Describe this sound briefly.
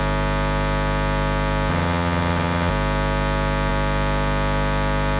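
Steady electrical mains hum and buzz.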